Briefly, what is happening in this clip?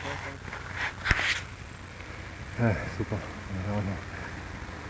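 Ride noise picked up by a bicycle-mounted action camera as the bike sets off.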